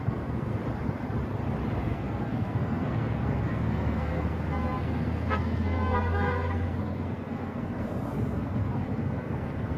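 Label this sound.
car horn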